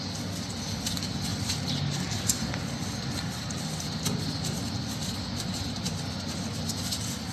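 A few faint metallic clicks and light handling noises from a brake caliper bolt being taken out by hand and the caliper being gripped. Under them runs a steady low hum.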